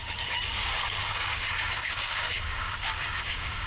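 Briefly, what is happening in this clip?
Hacksaw cutting through a plastic toothbrush handle: steady back-and-forth rasping strokes of the blade in the plastic.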